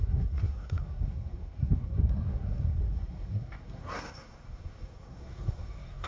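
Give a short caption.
Low wind rumble on the microphone.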